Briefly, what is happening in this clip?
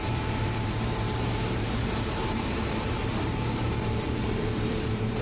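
Steady drone of ship's machinery.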